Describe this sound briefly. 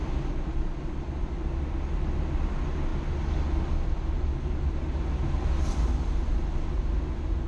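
Engine and tyre noise heard inside a car driving through a road tunnel: a steady low rumble.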